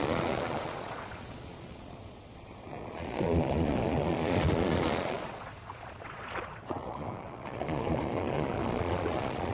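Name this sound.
ocean waves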